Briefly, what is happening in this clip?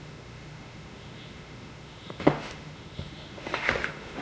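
Pages of a large paper picture book being handled and turned: a few short rustles and soft taps.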